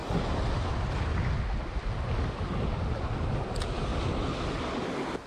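Small waves washing and breaking over the rocks of a jetty, with wind buffeting the microphone. The rush is steady, then drops off abruptly shortly before the end.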